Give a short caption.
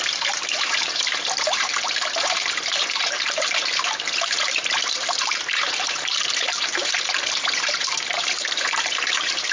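Water splashing and trickling steadily into a garden fish pond, a continuous fine patter with no break.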